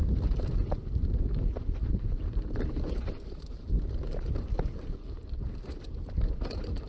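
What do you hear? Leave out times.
Wind buffeting the action camera's microphone as a mountain bike rolls fast down a dirt trail, with tyres crunching over dirt and gravel and scattered clicks and knocks from the bike rattling over bumps.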